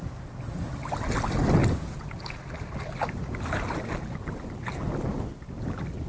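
Wind buffeting the microphone, with small waves lapping and splashing irregularly at the water's edge; the splashing is loudest about one and a half seconds in.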